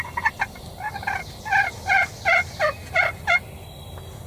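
Turkey yelping: a run of about a dozen short notes at about three to four a second, louder in the second half, the last ones dipping lower in pitch before stopping.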